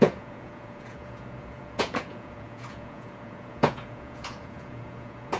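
About six sharp knocks and clicks at uneven intervals, one of them a quick double, with a faint steady hum underneath.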